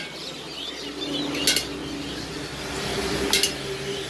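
A motor vehicle's engine running, its hum growing louder to a peak a little past the middle and then easing off. Three brief metallic clinks of a spoon against a steel tin are heard, at the start, near the middle and near the end.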